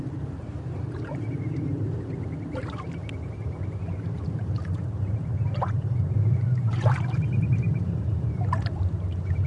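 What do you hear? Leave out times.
Underwater recording of a dog paddling at the surface: a muffled low churning of water from its strokes.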